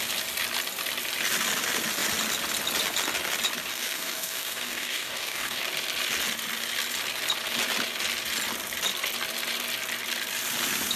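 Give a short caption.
Shark vacuum cleaner running and sucking up coins, beads and grit, which rattle and clatter through the nozzle and hose in a dense crunching stream.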